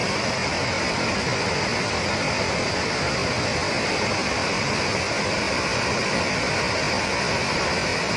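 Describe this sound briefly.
Wide waterfall in full flood, a broad curtain of muddy river water pouring over a rock ledge.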